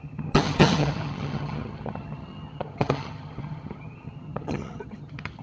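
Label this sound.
fireworks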